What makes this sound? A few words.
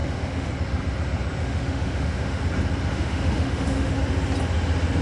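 passenger train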